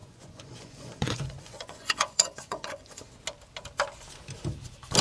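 Scattered small metallic clicks and taps of a ring spanner on the injector-line nuts of a Perkins 6354 diesel, with the engine stopped, as the lines are cracked to bleed air from the fuel system. The loudest knock comes about five seconds in.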